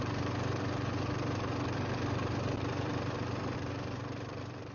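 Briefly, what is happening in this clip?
An engine-like drone running steadily with a low hum.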